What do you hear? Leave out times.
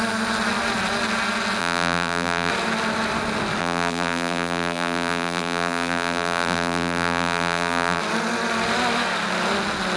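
Quadcopter's electric motors and propellers buzzing steadily in flight, picked up close by the onboard camera's microphone; the pitch rises and falls slightly now and then.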